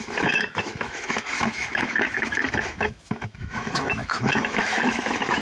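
Cardboard box being handled and opened close to the microphone: irregular scraping and rustling of the flaps, with many small knocks and clicks.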